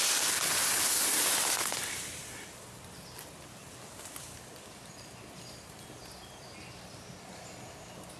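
Footsteps pushing through tall grass and brush, rustling and swishing for about three seconds, then stopping. After that, quiet outdoor ambience with faint distant bird calls.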